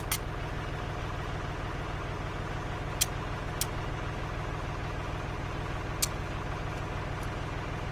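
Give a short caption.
Stick welding: a few short arc strikes.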